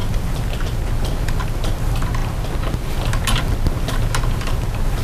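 Mostly near silence, with a few faint clicks and taps, the clearest about three and a half seconds in, from a cleaning rod being worked back and forth through a rifle barrel with an oiled patch.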